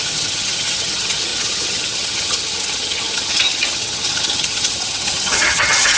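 Sliced vegetables sizzling steadily in oil in a nonstick frying pan. About five seconds in, a wooden spatula starts stirring them, and the sound turns louder, with scraping and tossing.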